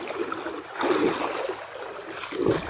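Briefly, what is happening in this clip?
River water sloshing and gurgling around a person wading and around a large woven bamboo fish trap as it is carried through the water.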